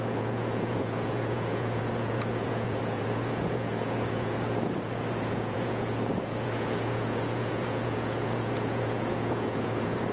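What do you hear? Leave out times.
A river ferry's engine drones steadily under a constant rush of water and wind as the boat moves through broken ice.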